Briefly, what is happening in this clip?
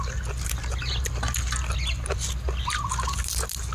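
A person chewing and crunching mouthfuls of spicy papaya salad and raw vegetables close to the microphone: a run of wet clicks and crunches.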